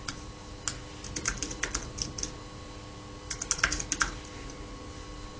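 Computer keyboard typing: faint keystrokes in two quick runs, about a second in and again around three and a half seconds in, with a few single taps between.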